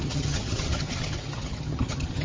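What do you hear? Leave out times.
Slices of canned beef loaf sizzling and crackling as they brown in a nonstick frying pan, with many small pops. A spatula scrapes and taps against the pan as the slices are turned over.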